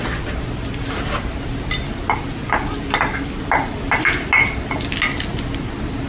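Wooden chopsticks tapping and scraping against a glass food container: a scatter of light clinks starting about two seconds in and lasting about three seconds.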